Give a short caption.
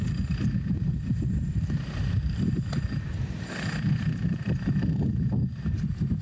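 Strong wind buffeting the microphone in a loud, steady low rumble, mixed with constant mechanical-sounding background noise that carries a few thin high tones.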